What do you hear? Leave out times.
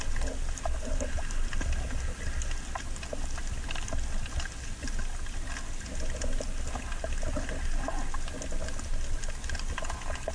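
Underwater sound during a breath-hold spearfishing dive: a low rumble of water moving over the camera, with a faint crackle of clicks throughout.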